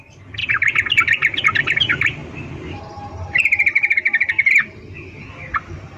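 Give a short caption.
Female yellow-vented bulbul giving her chattering breeding call to a male.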